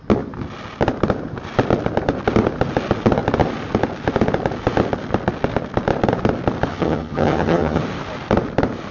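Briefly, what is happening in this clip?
Fireworks barrage.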